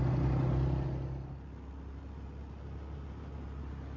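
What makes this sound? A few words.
vehicle engine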